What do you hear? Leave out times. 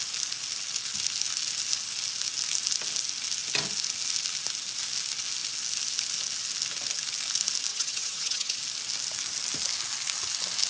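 Lamb chops frying in a cast-iron skillet: a steady high sizzle, with a few light knocks scattered through it.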